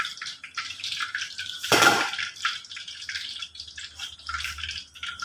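Pot of chicken soup boiling on the stove, bubbling with many small pops, with one louder burst about two seconds in.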